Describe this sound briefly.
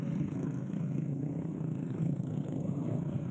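Small motorcycles' engines running under load as they ride up a slope carrying side baskets full of oil palm fruit bunches.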